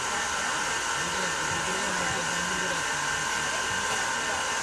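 A steady whirring hum, like a fan or air-conditioning unit running, with a man's low voice faintly audible beneath it.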